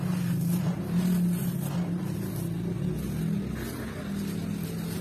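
Hands crumbling and grinding dry sand-and-cement clumps, with faint gritty crunching and trickling grains. Under it, and louder, a steady low mechanical hum that wavers a little in strength.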